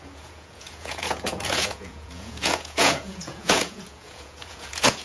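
Plastic sheet rustling and crinkling as it is lifted off a wooden crate and handled, first as a rustle, then as a few sharp crackles, with a short click about five seconds in.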